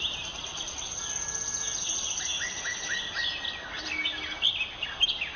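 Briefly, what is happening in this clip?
Many small birds chirping and calling over each other in quick, overlapping high notes.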